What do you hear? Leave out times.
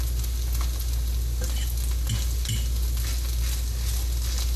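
A mashed potato and onion patty frying in a pan with a steady sizzle, while a fork presses and shapes it, giving a few sharp clicks against the pan. A steady low hum runs underneath.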